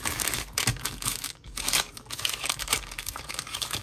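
Paper and banana-leaf wrapping crinkling in quick, irregular crackles as a pastel en hoja is rolled up by hand.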